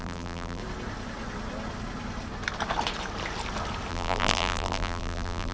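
Car tyre rolling over rubber gloves filled with water beads, squashing them with wet crackles and a louder splattering burst about four and a half seconds in as the beads spill out, over the low steady rumble of the car.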